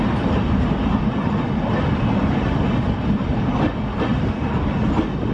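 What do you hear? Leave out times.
Red-and-grey LHB passenger coaches of an Indian Railways express rolling past at speed: a steady wheel-on-rail rumble with clickety-clack over the rail joints.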